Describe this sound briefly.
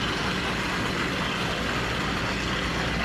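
Bachmann HO scale model train running around an oval of track: the steady whir of the locomotive's small electric motor and its wheels rolling on the rails.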